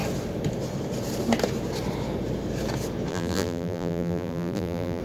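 Cardboard-and-plastic ink cartridge boxes being handled and picked up off a wooden table: a few light taps and rustles, the sharpest a little past a second in, over a steady low hiss.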